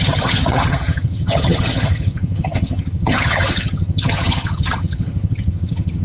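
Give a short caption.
Hooked fish thrashing and splashing at the water surface in several separate bursts.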